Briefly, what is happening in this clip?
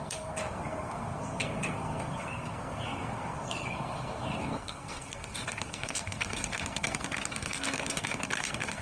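Hand wire cutters snipping a galvanized wire mesh garden fence.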